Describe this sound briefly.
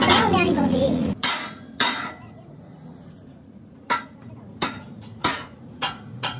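Stick arc welding on a steel box section, the arc crackling and sizzling steadily.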